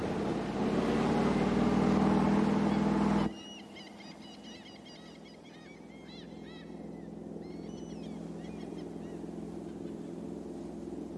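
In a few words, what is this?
engine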